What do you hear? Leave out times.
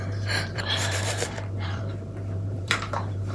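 A few light clicks of a spoon against a small pot during eating.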